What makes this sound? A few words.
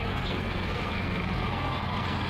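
vehicle engine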